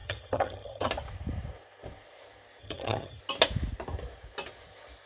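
Metal slotted spatula scraping and clinking against a stainless steel frying pan while spices are stirred into a thick onion mixture: a handful of scattered clicks and scrapes with soft low knocks.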